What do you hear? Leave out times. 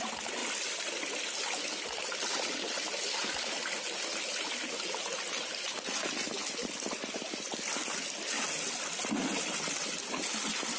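Running water: a pipe pours a steady stream into a trout pond.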